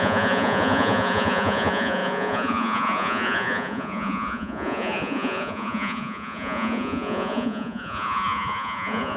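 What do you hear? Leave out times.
A car doing donuts.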